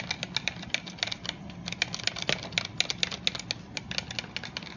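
Wire whisk beating brown gravy mix and water in a plastic measuring jug: a rapid, uneven clicking of the wires against the jug's sides.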